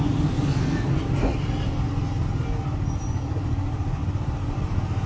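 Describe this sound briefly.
Steady engine and road noise of a vehicle driving along, heard from on board.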